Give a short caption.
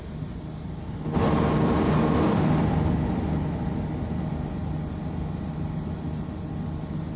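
Asphalt mixing plant running in production: a steady low machinery rumble from the drum burner and its blower fan.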